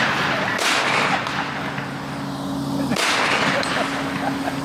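Two shotgun shots about two and a half seconds apart, each trailing off in an echo, just after the tail of an earlier shot.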